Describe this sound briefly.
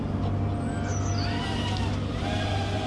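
Happymodel Larva X HD 2.5-inch quadcopter in flight, its small brushless motors and 65 mm props whining, the pitch rising and falling as the throttle changes.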